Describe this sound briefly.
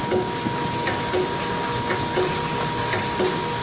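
Intermittent lid plugging machine running.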